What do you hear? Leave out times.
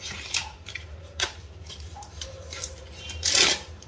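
Green husk leaves being torn and stripped off a fresh ear of corn by hand: rustling and ripping in short, irregular bursts.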